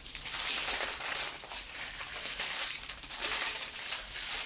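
Small plastic bags of diamond-painting drills crinkling and rustling irregularly as they are picked up and handled.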